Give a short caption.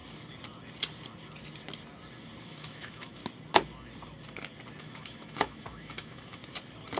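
Football trading cards being handled by hand and laid on a stack: faint, scattered light clicks and taps.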